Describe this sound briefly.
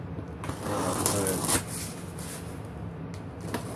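A box cutter slicing the packing tape on a cardboard shipping box, with scraping and rustling of the cardboard.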